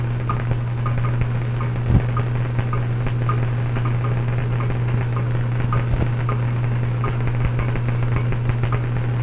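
A steady low hum with faint, irregular crackles and ticks over it.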